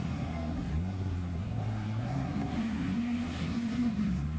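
Supercar engine running at low speed with a deep, steady rumble; its pitch rises a little after about two and a half seconds, holds, then eases back down near the end.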